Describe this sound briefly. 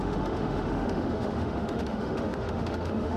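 Light propeller aircraft's engine running steadily during the takeoff roll, heard from inside the cockpit.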